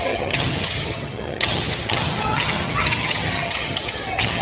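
A step team stepping in unison: foot stomps thudding on a boarded floor, mixed with sharp hand claps, in an irregular, fast rhythm.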